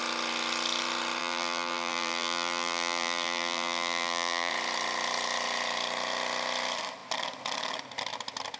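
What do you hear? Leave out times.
Modified vintage pickup truck's engine held at high revs at a steady pitch while it drags the weight sled.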